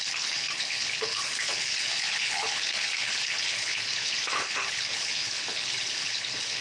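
Sliced onions sizzling and crackling in hot oil in a frying pan, stirred with a wooden spatula that scrapes and knocks against the pan a few times.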